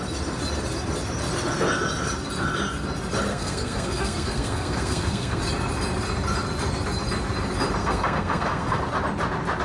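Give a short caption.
Deck machinery of a fishing trawler running with a steady rumble, with heavy metal chains rattling and clanking.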